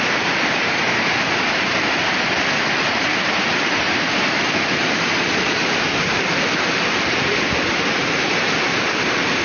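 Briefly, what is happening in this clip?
Waterfall: water falling down a rock face in many strands, a loud, steady rush.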